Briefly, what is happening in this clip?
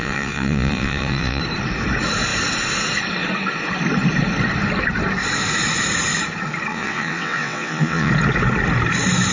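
Scuba diver breathing through a regulator underwater.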